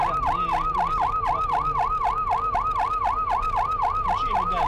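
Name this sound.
siren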